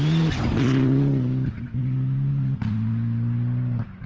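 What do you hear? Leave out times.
2003 Mitsubishi Lancer Evolution rally car at full throttle on a snow stage.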